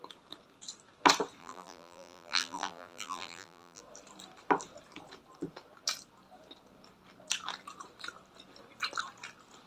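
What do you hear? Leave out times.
A person chewing with the mouth close to the microphone, eating a chicken and rice meal by hand.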